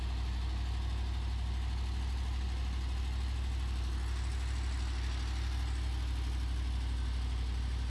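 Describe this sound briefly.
Heavy truck engine running steadily at low revs, with a deep, even drone.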